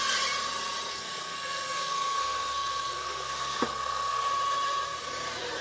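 Small benchtop bandsaw running with a steady whine as it finishes a circle cut through a butcher-block slab. A single click comes about three and a half seconds in, and the whine stops about five and a half seconds in.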